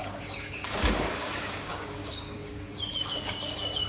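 A child jumping into a swimming pool: one loud splash about a second in. From about three seconds in, a bird sings a fast, even trill of high chirps.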